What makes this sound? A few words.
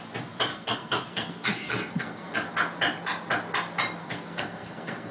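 carpet scratching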